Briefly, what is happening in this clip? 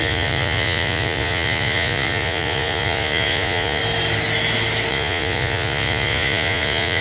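Festool Rotex RO 150 eccentric sander running steadily in its forced-rotation (Rotex) mode. Its felt polishing pad, loaded with polishing paste, is held against a clear plastic block, giving an even, loud motor hum with a steady whine.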